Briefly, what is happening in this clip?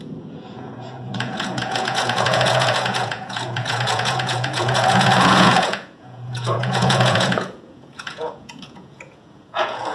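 Domestic electric sewing machine stitching in two runs.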